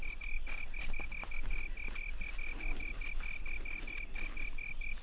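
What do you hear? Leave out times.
Insects calling in the bush.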